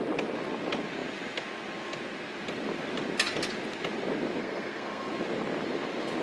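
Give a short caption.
Footballs slapping into hands as they are caught and thrown: about ten sharp smacks at uneven intervals, a couple in quick pairs, over a steady rushing background.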